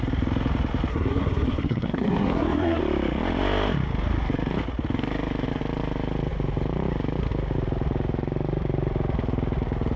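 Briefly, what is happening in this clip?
KTM 450 SX dirt bike's single-cylinder four-stroke engine running under load on a trail ride, revs rising and falling with the throttle.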